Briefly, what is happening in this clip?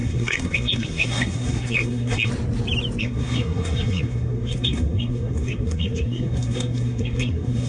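Young backyard chickens, a Buff Orpington pullet right at the microphone among them, giving many short high peeps and soft clucks scattered throughout, with a few small clicks. A steady low hum runs underneath.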